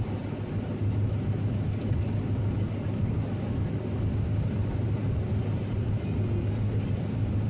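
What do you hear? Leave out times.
Steady road and engine noise heard inside a car's cabin while driving at speed on a dual carriageway, with a constant low hum underneath.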